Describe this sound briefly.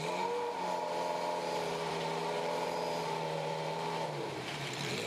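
Ferrari 348's V8 engine revved while standing still: several quick throttle blips rising and falling.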